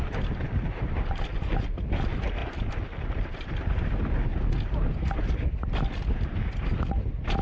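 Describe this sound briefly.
Downhill mountain bike rolling fast down a rough dirt singletrack, heard from the rider's own bike: a continuous low rumble of tyres and wind on the microphone, broken by frequent knocks and rattles as the bike goes over bumps.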